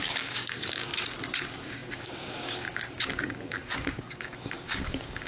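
Small clicks and scrapes of a matchbox being handled and a wooden match taken out, then the match struck against the box and flaring alight near the end.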